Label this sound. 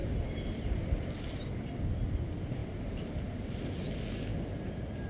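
bird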